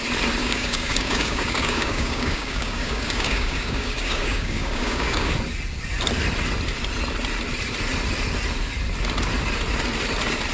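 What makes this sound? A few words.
mountain bike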